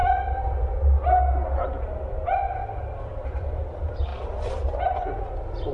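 A dog barking, four short barks spaced unevenly, over a steady low rumble.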